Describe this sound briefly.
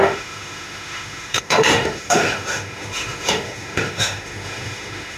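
Wire skimmer scraping and knocking against a metal kadai while scooping fried nuts out of hot ghee, with a faint sizzle underneath.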